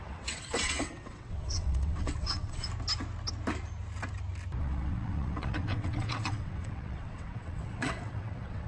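Scattered metal clanks and clicks from a Makita electric jackhammer and its wheeled cart being handled, over a steady low rumble; the jackhammer is not hammering.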